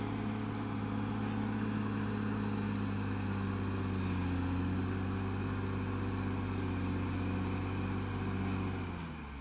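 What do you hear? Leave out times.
Caterpillar D6R XL bulldozer's diesel engine running hard.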